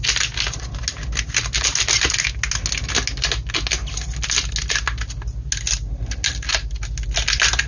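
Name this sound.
card pack wrapper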